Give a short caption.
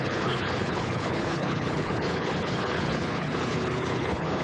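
Underbone motorcycle's small single-cylinder engine running on the move, its pitch rising and falling a little with the throttle, under a steady rush of wind and road noise.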